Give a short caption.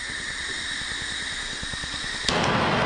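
Gas hissing from handheld propane blowtorch nozzles.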